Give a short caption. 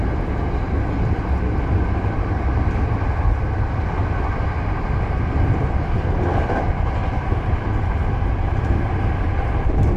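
Hankyu 7000 series electric train running on the line, heard from inside a carriage.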